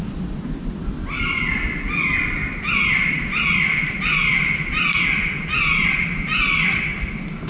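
Crow cawing: a steady series of about seven harsh caws, roughly one a second, with one sharp click about four and a half seconds in.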